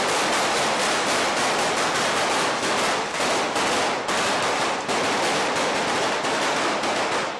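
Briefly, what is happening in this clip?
Firecrackers going off in dense, rapid succession: a near-unbroken crackle of bangs, with a few short breaks.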